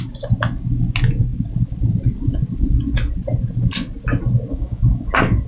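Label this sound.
clicks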